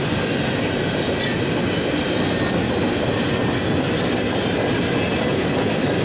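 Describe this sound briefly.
Empty coal hopper cars of a freight train rolling past.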